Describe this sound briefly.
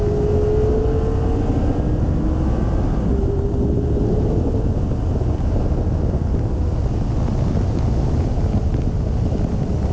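Heavy wind buffeting on an exterior camera microphone at track speed, with the McLaren 650S's twin-turbo V8 faintly underneath, its engine note climbing and dropping back several times.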